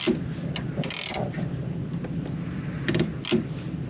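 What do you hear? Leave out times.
A boat motor hums steadily under about half a dozen short mechanical clicks and rattles of fishing rods and reels being handled.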